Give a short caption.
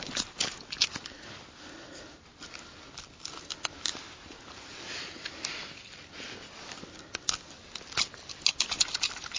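Close handling noise.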